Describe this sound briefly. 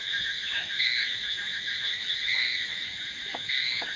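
A dense night chorus of frogs calling: a steady, unbroken drone.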